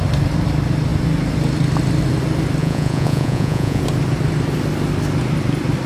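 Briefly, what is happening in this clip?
A motor running steadily: an even low hum, with a few faint high ticks over it.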